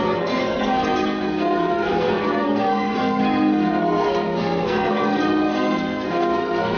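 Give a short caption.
Church tower bells rung full-circle in English change-ringing style by a band of ringers on ropes. The bells strike one after another in a steady, unbroken run of overlapping rings, heard from the ringing chamber beneath them.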